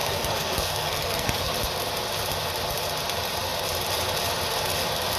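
Stick-welding arc of a 3.25 mm E7018 low-hydrogen electrode laying a hot-pass run: a steady, even crackling hiss with no breaks.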